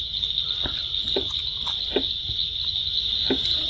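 Crickets chirring in a steady, high-pitched chorus, with a few faint soft ticks scattered through.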